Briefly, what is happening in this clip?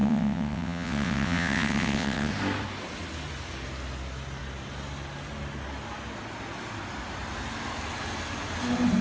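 Supercar engines running and revving as the cars drive past on a city street, starting with a Lamborghini Aventador's V12. The engine note rises and falls with each pass.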